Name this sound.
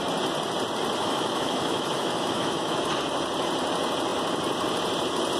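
machinery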